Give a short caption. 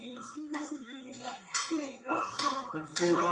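Spoons and forks clinking and scraping on ceramic plates and bowls as a family eats.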